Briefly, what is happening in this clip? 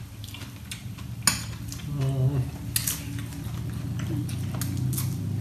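Eating sounds: a fork repeatedly clicking and scraping against a plastic bowl and plates, with chewing.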